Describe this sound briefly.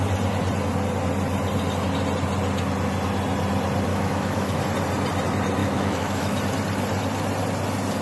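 Engine of a small rice combine harvester running steadily and loudly as it works through the paddy.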